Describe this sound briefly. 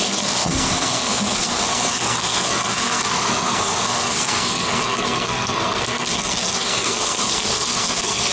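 Water spraying steadily from a handheld shower head onto a wet dog's fur and splashing into the bathtub, as the dog is rinsed of mud.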